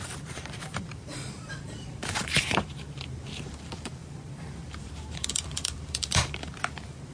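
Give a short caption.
Plastic CD jewel case being handled and opened, and the disc lifted off its hub: scattered sharp clicks and snaps.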